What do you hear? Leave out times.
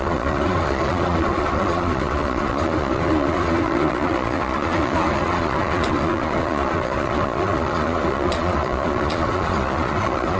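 Yarra Trams A2-class tram running along street track, heard from inside its front end.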